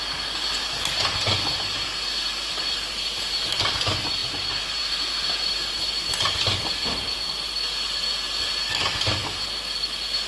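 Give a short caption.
Automatic jar filling and capping machine running.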